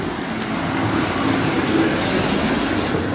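A motor vehicle passing along the street, its engine and tyre noise swelling to a peak about halfway through and then fading.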